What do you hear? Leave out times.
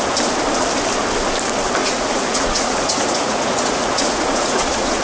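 Steady rain falling on a surface: a dense, even hiss with many fine drop ticks.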